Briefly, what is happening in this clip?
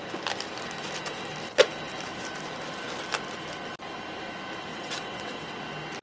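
Steady hum of the shuttle cabin's air system, with about five sharp crackles and rips from a plastic trash bag being squeezed and wrapped with gray duct tape.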